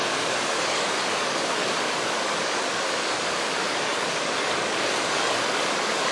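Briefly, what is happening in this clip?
Ocean surf breaking and washing ashore in a steady rush of noise.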